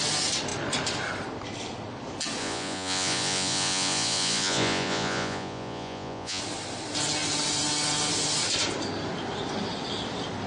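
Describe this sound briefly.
YAG laser cutting machine cutting steel sheet.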